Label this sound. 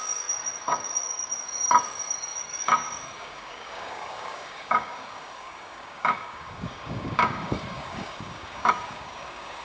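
train horn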